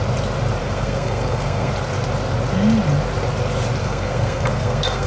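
Coconut-milk shrimp stew simmering in a wok on an induction cooktop: a steady hum with a faint hiss and a few light pops of bubbles.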